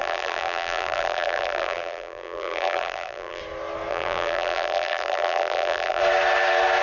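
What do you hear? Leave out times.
Strasburg Rail Road No. 89, a 2-6-2 steam locomotive, blowing its chime steam whistle in the grade-crossing signal: two long blasts, a short one and a final long blast, as it approaches the road crossing.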